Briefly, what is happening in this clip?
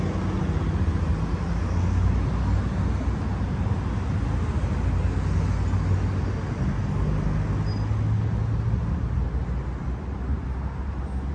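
City street traffic.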